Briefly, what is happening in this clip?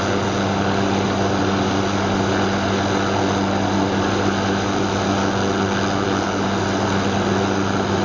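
1977 Hughes 369D (MD500) helicopter running steadily on the ground, its Allison 250 turboshaft engine and main rotor turning at a constant speed, with an unchanging mix of low tones and hiss.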